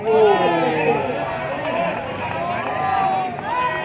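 Several people shouting and talking over one another, their voices overlapping loudly throughout.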